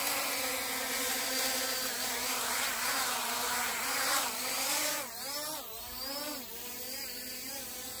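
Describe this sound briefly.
Small quadcopter drone's propellers whining steadily.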